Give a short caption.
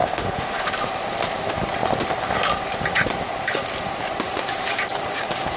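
Sawdust burning in the centre hole of a wooden log stove, crackling with many irregular sharp pops as sparks fly, while a wooden stick is poked and scraped through the sawdust.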